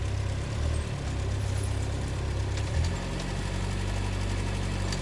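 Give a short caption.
Small homemade tractor's engine running while it powers a homemade backhoe digging sand.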